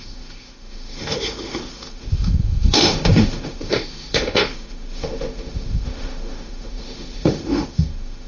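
Handling noises from a plastic Dyson soft roller cleaner head being picked up, turned and set down on a wooden table: scattered light clicks and knocks, with a short low rumble and the loudest knock about two and a half seconds in.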